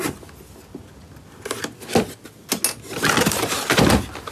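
Cardboard product box being opened by hand: scattered knocks and rustling of the flaps and packed contents, with a louder knock about four seconds in.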